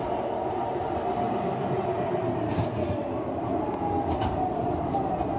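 Train running close by: a steady rumble with a whine that slowly falls in pitch, and a few sharp clicks.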